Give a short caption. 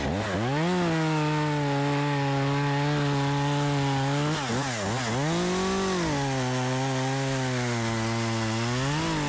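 Chainsaw running at high revs while cutting into a pine trunk.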